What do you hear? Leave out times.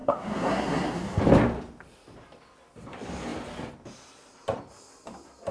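Wooden workbench being shoved across a concrete floor into place: a sharp wooden knock.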